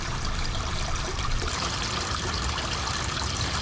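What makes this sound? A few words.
stream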